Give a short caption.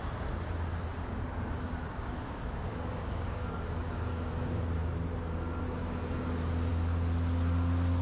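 Road traffic noise: steady vehicle sound with a low engine hum.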